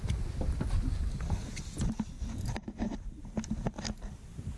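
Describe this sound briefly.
Wind buffeting the microphone, surging up and down, with scattered light clicks and knocks.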